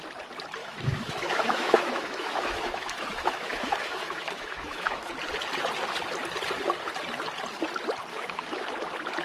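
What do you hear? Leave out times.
Shallow creek riffle running over gravel, a steady babbling rush of water.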